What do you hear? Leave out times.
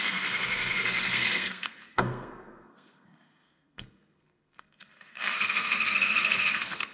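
Cordless drill boring into a thick alder slab in six short runs, its motor whining under load and stopping between holes.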